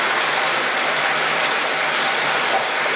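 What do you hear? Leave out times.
Steady rain falling on a cruise ship's mostly metal balcony and railing. Drops patter and rattle on the metal over an even hiss of rain.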